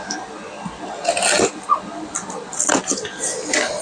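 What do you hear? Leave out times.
Razor blade slitting open a cardboard box.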